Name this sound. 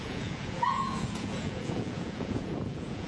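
dog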